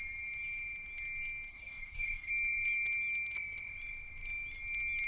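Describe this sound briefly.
Several Japanese metal wind chimes, among them Myochin iron fire-chopstick (hibashi) chimes and Nambu cast-iron bells, ringing together in the breeze.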